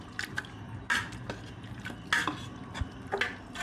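Thick yogurt-marinated chicken sliding out of a steel vessel and dropping into an aluminium pot onto chopped onions: a series of short wet plops and splats, the loudest about one second and two and a half seconds in.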